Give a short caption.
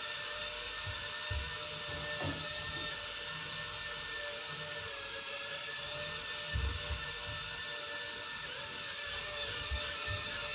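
Small FX 32 toy quadcopter drone in flight, its tiny motors and propellers whining steadily with a slightly wavering pitch, with a few faint low knocks.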